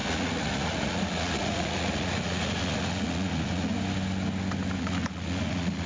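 Boat engines running with a steady, unchanging low drone, heard over a hiss of wind and water.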